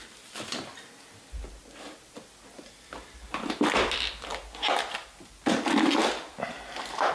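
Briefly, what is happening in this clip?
Plastic shrink wrap crinkling and tearing as it is pulled off a sealed box of trading cards, in scattered rustles.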